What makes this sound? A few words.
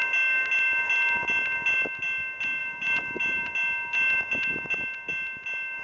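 crossing bell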